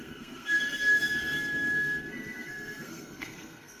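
An Ichibata Electric Railway train's wheels squealing on the rails over the low rumble of the train running. A steady high squeal starts about a second in and lasts under two seconds, then a second, slightly higher squeal follows briefly.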